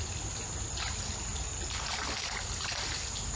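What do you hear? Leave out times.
Creek water trickling steadily over shallows.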